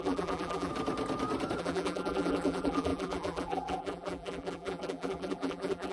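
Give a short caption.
Brother PE800 embroidery machine stitching a design: fast needle strokes under a motor whine that glides up and down in pitch as the hoop moves.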